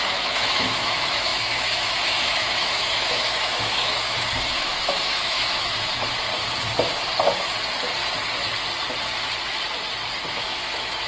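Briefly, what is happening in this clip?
Apple slices sizzling steadily in caramelized sugar and butter in a frying pan as they are added and stirred with a spatula, with a few light knocks in the pan.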